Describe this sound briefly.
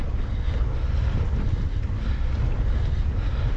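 Heavy wind rumble on the microphone of a mountain bike ridden along a trail, with frequent knocks and rattles from the bike over the ground.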